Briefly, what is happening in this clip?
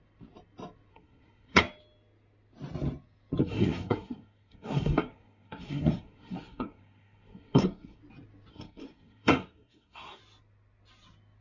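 Stone block being turned and pushed by hand in a metal dual sharpening stone holder: sharp knocks as it shifts and seats in the frame, with several scraping rubs of stone against metal in between.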